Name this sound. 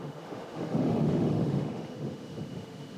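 rumble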